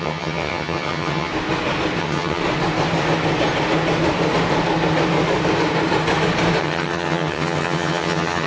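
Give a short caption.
Alberni Pacific Railway steam locomotive No. 7 working past close by with wheels clattering on the rails, fading as it draws away.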